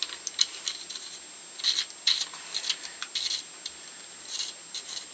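Irregular light metal clicks and short scrapes as the steel parts of a Stanley No. 113 compass plane are handled and fitted together.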